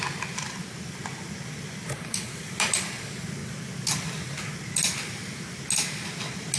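Computer mouse clicking: about half a dozen short, sharp clicks at irregular intervals of roughly a second, some of them doubled, over a faint low room hum.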